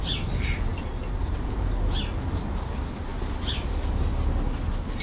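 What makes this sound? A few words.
bird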